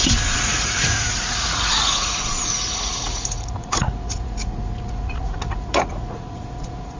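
Angle grinder spinning down after cutting through steel tubing: its noise fades over about three and a half seconds with a falling whine. Then a couple of light knocks as the cut tube is handled, about three and a half and five and a half seconds in.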